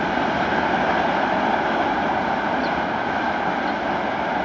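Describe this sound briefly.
Freight train's boxcars and open wagons rolling past: steady wheel-on-rail rolling noise.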